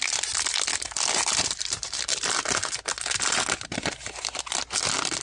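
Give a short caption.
Foil wrapper of a Panini football trading-card pack crinkling and tearing as it is worked open by hand, an irregular run of crackles that comes and goes in loudness.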